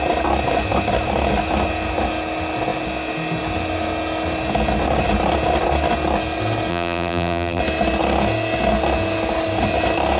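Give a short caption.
Electric hand mixer beating egg whites and sugar into meringue in a stainless steel bowl.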